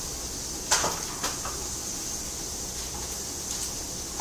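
Sliced peppers, squash and zucchini sizzling steadily in oil in a skillet, with a few light knocks of containers handled on the counter: a sharp one about a second in, another just after, and one near the end.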